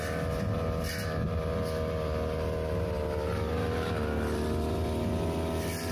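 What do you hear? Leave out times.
Backpack brush cutter engine running steadily at working speed while its shaft-mounted blade trims a leafy hedge, the engine note rising and falling a little as it cuts. Short crackling bursts come as the blade chops through leaves and twigs.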